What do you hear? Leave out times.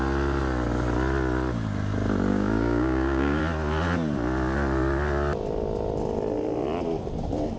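Dirt bike engine revving up and down again and again as it is ridden hard.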